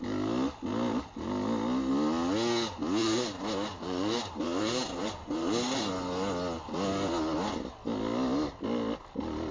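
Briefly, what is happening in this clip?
Dirt bike engine revving hard under load on a steep, rocky hill climb, the pitch rising and falling as the throttle is worked.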